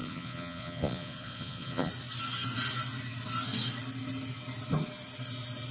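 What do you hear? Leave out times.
Meat band saw running with a steady motor hum, its blade hissing through blocks of meat in several short cuts. Sharp knocks come now and then as pieces are set down on the steel table.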